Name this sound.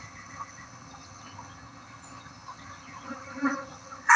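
rooster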